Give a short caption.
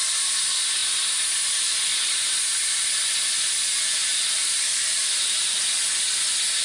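Ruwac WS2320 heavy-duty industrial vacuum running, a loud, steady rushing hiss of suction as its hose sucks up small rock chips from a box.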